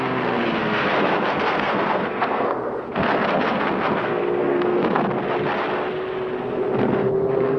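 Dense battle din of gunfire and explosions, with a droning aircraft engine whose pitch falls near the start. The din dips briefly just before three seconds in, then resumes suddenly.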